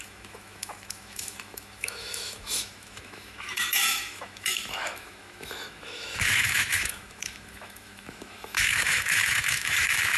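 Close-miked food sounds: a sharp clink of a metal spoon against the dish about halfway through, then bursts of crisp crunching from fresh herbs and greens, the loudest near the end.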